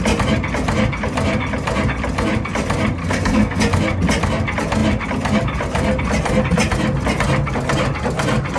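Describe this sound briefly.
1919 Hornsby 6 hp stationary engine running steadily, its valve gear and firing making an even, rapid clatter over a low hum.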